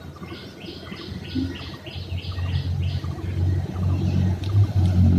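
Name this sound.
bird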